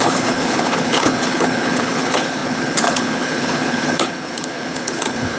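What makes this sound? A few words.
cardboard box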